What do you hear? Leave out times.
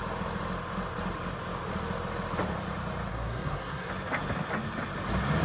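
John Deere 230 hydraulic excavator's diesel engine running steadily as the boom and bucket move.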